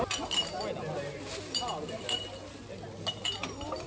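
Empty drink cans and bottles clinking against each other as collected litter is dropped into a plastic garbage bag: about half a dozen irregular, ringing clinks.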